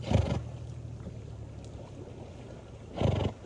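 A swimming horse blowing hard through its nostrils: two short, forceful breaths about three seconds apart.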